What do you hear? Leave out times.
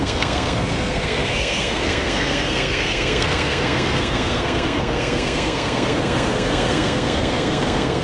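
Sodi rental kart running at speed, its engine note wavering as it goes through corners, with road and wind noise on the onboard camera.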